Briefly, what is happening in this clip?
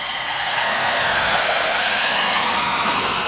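Turbine-powered CARF Tutor model jet making low passes.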